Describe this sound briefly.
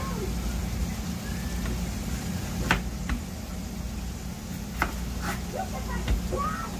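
Seasoned steak meat frying in a pan: a steady sizzle over a low hum.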